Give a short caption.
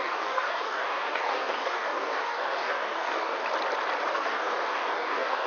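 Shallow stream running over rocks and pebbles: a steady water sound.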